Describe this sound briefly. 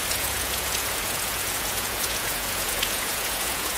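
A steady, even hiss with faint scattered ticks running through it.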